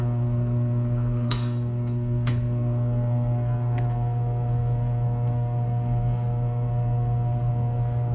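A loud, steady machine hum runs throughout, with a few light metallic clinks in the first half as steel parts are handled on the vise, the first one ringing briefly.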